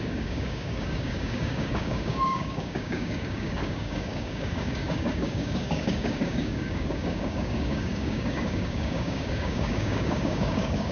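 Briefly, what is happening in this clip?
Boxcars of a freight train rolling past close by: a steady noise of steel wheels on the rails, with the clicking of wheels over the rail joints.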